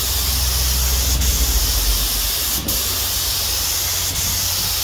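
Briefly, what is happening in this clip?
Air-fed paint spray gun spraying paint with a steady hiss of atomising air.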